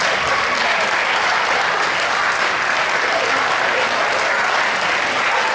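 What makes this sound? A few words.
applause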